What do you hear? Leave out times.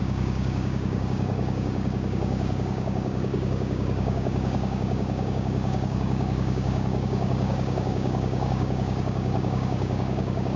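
Boat engine running steadily with a low hum.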